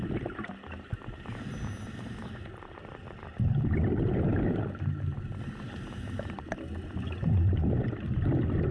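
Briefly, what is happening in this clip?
Scuba diver breathing through a regulator, heard underwater.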